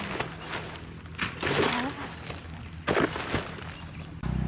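Knocks and rustling as a soil-packed root clump is handled and dropped on a plastic sheet, with sharp knocks at the start and about three seconds in. Near the end a steady low hum begins.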